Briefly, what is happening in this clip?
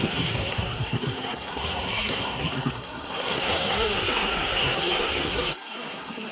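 Small electric RC rock crawler's motor and gears whining, the pitch wavering up and down with the throttle, over a crackle of tyres working across pebbles and shallow water.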